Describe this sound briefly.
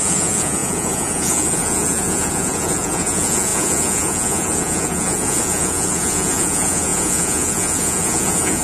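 John Deere combine harvester running steadily while threshing cut soybean plants fed in through its reel header: a continuous engine and machinery drone with a constant high-pitched whine over it.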